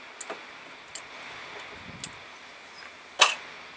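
Light metal clicks and taps from a nut being fitted onto a relay's mounting stud and a socket wrench being set on it, with one sharper click about three and a half seconds in.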